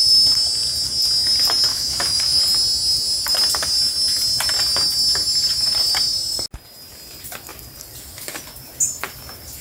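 A steady, high-pitched insect chorus with scattered light ticks and rustles. It cuts out abruptly about two-thirds of the way through and carries on much fainter afterwards.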